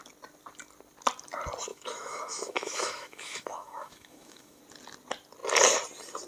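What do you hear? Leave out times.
Close-miked eating sounds of a person chewing handfuls of chicken biryani rice and curry gravy.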